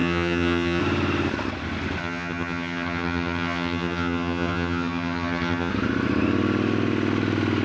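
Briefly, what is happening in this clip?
Triumph Scrambler 1200 XC's 1200 cc parallel-twin engine running as the bike is ridden, its pitch rising and falling with throttle and gear changes.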